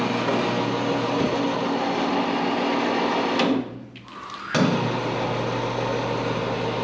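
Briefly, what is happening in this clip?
Electric hoist motor running with a steady hum while lowering a large hog carcass.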